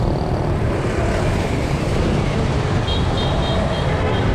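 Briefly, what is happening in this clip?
Dense street traffic of motorbikes and cars passing: a steady rumble of engines.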